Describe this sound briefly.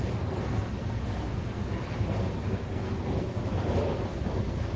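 Steady low rumble of a Shatabdi Express passenger coach running at speed, heard from inside the coach.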